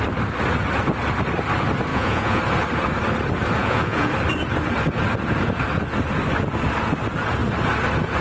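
Steady road and wind noise of a vehicle driving at speed, the sound cutting off suddenly near the end.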